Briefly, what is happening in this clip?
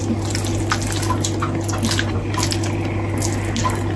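Mashed purple yam being scraped from a glass bowl into a pan of hot milk and melted butter with a silicone spatula: faint soft squishing and small scattered ticks, over a steady low hum.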